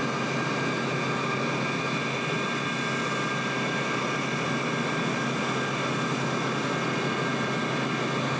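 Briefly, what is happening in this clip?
Steady jet turbine noise with a whine of several high tones.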